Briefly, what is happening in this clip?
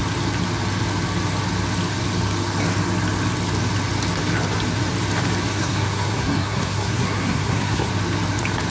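Potato fries deep-frying in hot oil in a saucepan: a steady bubbling sizzle with small scattered pops, over a steady low hum.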